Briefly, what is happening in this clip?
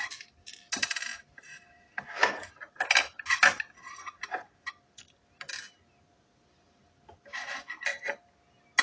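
Small plastic and metal parts of a toy locomotive being handled on a table during disassembly: irregular clicks, taps and light rattles as pieces are picked up, fitted and set down.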